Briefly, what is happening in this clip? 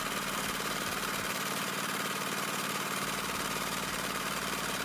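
A small engine running steadily at an even speed, a constant drone with no change in pitch or level.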